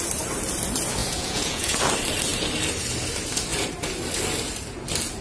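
Stick-welding arc from an ARC 200 PRO inverter welder being used to cut through a roof sheet: a steady crackling hiss that starts abruptly, with short dips in loudness, as the electrode burns into the metal and throws sparks.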